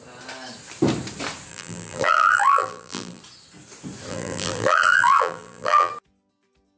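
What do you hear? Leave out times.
A dog barking repeatedly, loud, in volleys of several barks with pauses between them.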